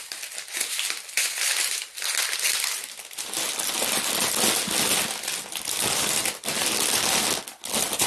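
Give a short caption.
Strips of small plastic bags of diamond painting drills crinkling as they are handled and laid out.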